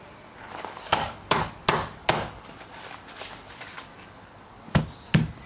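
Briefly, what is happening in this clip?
A small hammer whacking a glued leather Saltwater sandal sole and strap ends against the sole to set the glue bond, the sandal resting on grass.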